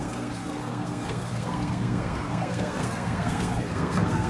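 A steady, low engine-like hum with a few faint clicks.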